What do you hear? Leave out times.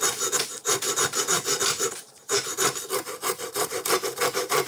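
Hand rasp cutting a wooden screwdriver handle clamped in a vise: quick, steady back-and-forth rasping strokes, with a few brief pauses.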